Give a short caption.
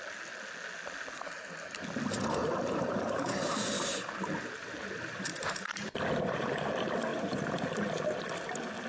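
A scuba diver breathing through a regulator underwater.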